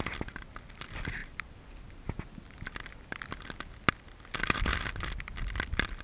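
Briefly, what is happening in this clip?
Deep powdery snow crunching and crackling as a Siberian husky scrambles and plays in it close to the camera, with many sharp clicks and knocks of the camera being handled.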